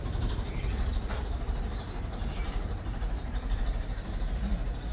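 Steady low rumble of a diesel tractor engine idling.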